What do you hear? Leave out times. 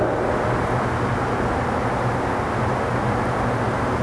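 Steady room noise with a low, even hum and no distinct events.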